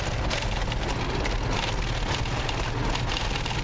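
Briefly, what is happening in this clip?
Inside the cab of a Toyota Land Cruiser driving over a corrugated sand track.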